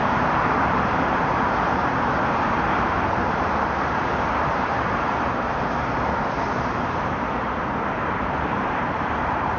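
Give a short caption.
Distant multi-lane highway traffic: tyres and engines blend into a steady, even hiss-like wash.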